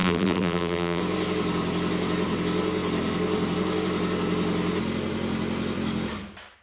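2014 Honda CB1100's air-cooled inline-four engine idling steadily through its modified exhaust, then stopping near the end. It is being run after a fresh oil fill to circulate the new oil before the level is checked.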